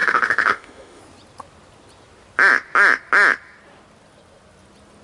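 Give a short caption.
Duck quacking, loud and close.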